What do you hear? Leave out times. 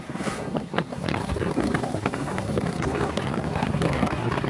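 Wind buffeting the microphone of a moving motorcycle, a loud, fluttering rush with the motorcycle's running mixed in underneath.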